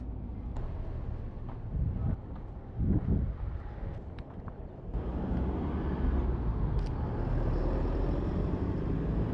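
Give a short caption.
Street traffic.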